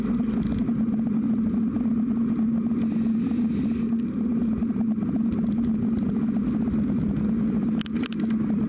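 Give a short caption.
Steady ride noise of a Giant Roam 2 hybrid bicycle rolling along a paved path.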